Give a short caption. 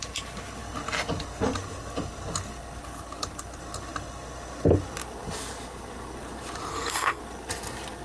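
Hands handling a small diecast toy car, its plastic boat and roof rack, and a cardboard box on a cutting mat: scattered light clicks, taps and rustles.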